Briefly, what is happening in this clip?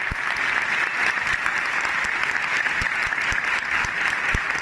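Audience applauding steadily.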